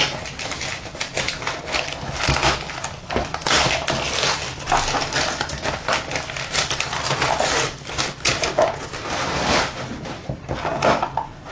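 Shiny gold wrapping paper being torn and crinkled off a cardboard box: irregular crackling with a few sharper rips, the loudest near the end.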